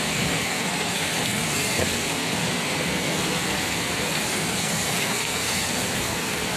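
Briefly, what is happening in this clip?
Heavy rain pouring down hard and steadily, a dense even hiss of rain on roofs and surfaces.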